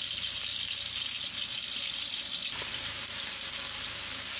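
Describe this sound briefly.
Onions, tomatoes, green chilies and bay leaves sizzling steadily in oil in a large metal pot, with ginger-garlic paste added.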